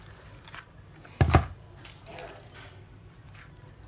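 A plastic Makita battery charger being handled and lifted away, with a few light clicks and one loud knock about one and a half seconds in.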